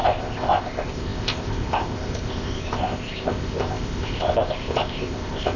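Songbirds at a backyard feeder giving short, scattered calls, about a dozen over a few seconds, with a few faint thin whistled notes in between.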